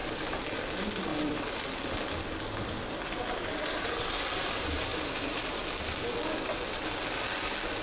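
Chicken cutlet patties sizzling in butter on a ridged grill pan as they are turned over with tongs. The sizzle swells a little about three and a half seconds in and again near the end.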